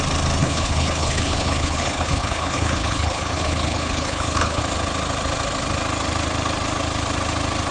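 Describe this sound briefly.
Kia Sorento's CRDi common-rail diesel engine idling steadily with the hood open.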